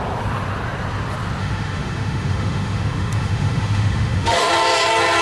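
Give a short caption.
Norfolk Southern SD60M diesel locomotive approaching with a low engine rumble.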